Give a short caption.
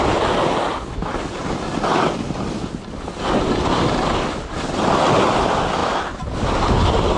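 Skis carving down a groomed piste.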